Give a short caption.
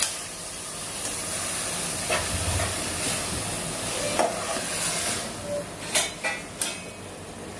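Chopped tomatoes and onions sizzling in hot oil in a pressure cooker pan, a steady loud hiss that drops out briefly a few times.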